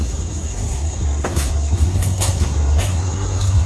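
Steady background room tone: a low hum with a thin, steady high-pitched whine over it, and a few faint ticks.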